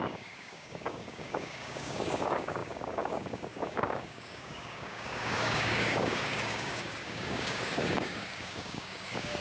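Gusty wind buffeting the microphone ahead of a storm, surging and dropping in gusts, over the noise of road traffic passing.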